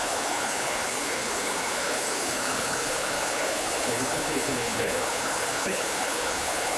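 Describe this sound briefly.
Handheld hair dryer running steadily, blowing air over a wet dog's coat.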